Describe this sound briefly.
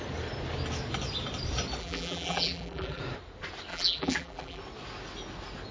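Irregular sharp metallic clicks and clinks of hand tools working on the grinder's rotor.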